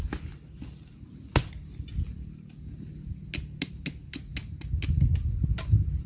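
Dry twigs and stalks snapping and crackling as they are handled among leaf litter: one sharp snap about one and a half seconds in, then a quick run of about eight clicks and snaps near the middle, over a low rumble.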